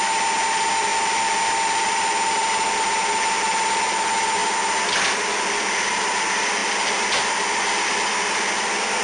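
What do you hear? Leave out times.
Turret lathe running under power from its 2 hp Brook electric motor: a loud, steady high whine over mechanical running noise, with a few sharp clicks.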